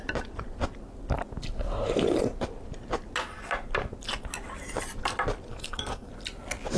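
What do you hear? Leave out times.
Close-miked chewing and crunching of kkakdugi (cubed radish kimchi), a quick run of crisp bites, with a few louder, longer slurps of seolleongtang broth from a spoon.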